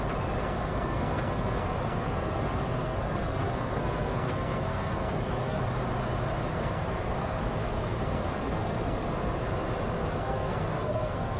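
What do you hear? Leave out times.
Steady, loud drone of a Cessna 208 Caravan's PT6A turboprop engine and propeller, heard inside the cockpit.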